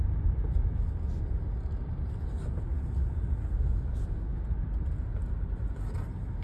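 Car driving slowly, heard from inside the cabin: a steady low rumble of engine and road noise that eases off a little toward the end.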